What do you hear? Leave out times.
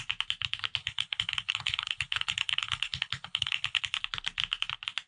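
Steady fast typing on a Mode65 custom mechanical keyboard with lubed Gateron Ink Black linear switches, a POM plate and GMK keycaps: a dense stream of key clacks.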